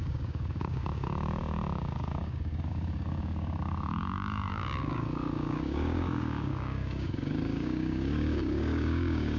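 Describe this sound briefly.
Dirt bike engine running and revving, its pitch rising and falling as the throttle is worked on a climb.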